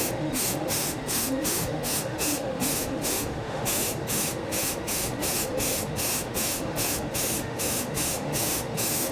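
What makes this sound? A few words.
spray can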